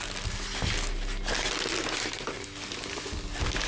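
Crumpled brown kraft packing paper and a plastic bag crinkling and rustling as hands pull items out of a box, loudest in a burst a little after the first second.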